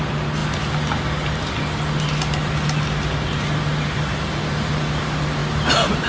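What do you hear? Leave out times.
Steady low hum over faint background noise.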